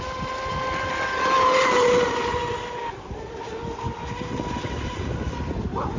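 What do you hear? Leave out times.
YPC electric outboard on a radio-controlled F1 tunnel-hull boat whining at speed.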